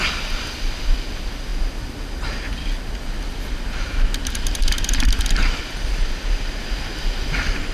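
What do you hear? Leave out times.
Penn Senator 12/0 fishing reel clicking and ticking under load as a hooked shark pulls on the line.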